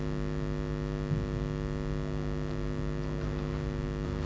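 Steady electrical mains hum: a continuous buzz made of several evenly spaced tones, unchanging throughout.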